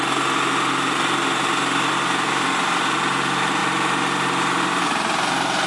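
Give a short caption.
The 13 hp diesel engine of a mini crawler air-blast sprayer running steadily under load, with the strong rush of its blower fan driving out the spray mist. The engine's pitch shifts slightly now and then.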